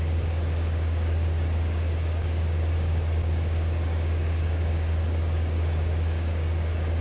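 Cabin noise of a Robin DR500 single-engine light aircraft in flight: a steady low engine-and-propeller drone with an even hiss of airflow over it, unchanging throughout.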